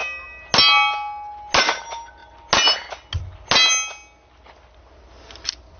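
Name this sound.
pistol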